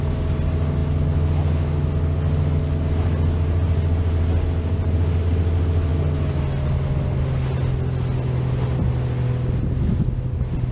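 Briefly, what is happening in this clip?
A RIB's engine running steadily at speed, with water rushing and churning past the hull.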